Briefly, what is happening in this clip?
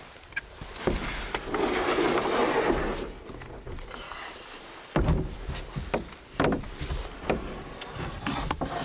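Scattered wooden-sounding knocks and thumps as a paddler boards a Swift Keewaydin 15 solo pack canoe from a rocky shore: boots, gear and paddle bumping against the hull.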